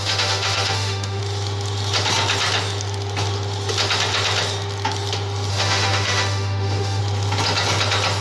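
Automatic vertical pouch packing machine running: a steady motor hum under a rhythmic mechanical clatter that repeats a little slower than once a second as each pouch is sealed and cut from the strip.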